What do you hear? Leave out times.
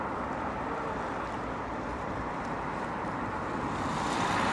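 Road traffic noise: cars passing on a road, a steady hiss that swells and fades in long waves.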